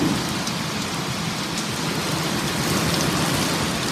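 Heavy storm rain pouring down as a steady, dense hiss, which comes in suddenly louder right at the start.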